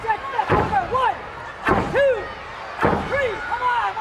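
Heavy thuds on a wrestling ring during a pro wrestling match, three of them about a second apart, each followed by a shouted call that rises and falls in pitch.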